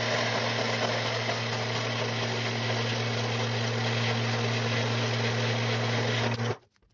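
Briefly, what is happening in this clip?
Horizontal metal-cutting band saw running steadily as its blade cuts through a metal tube.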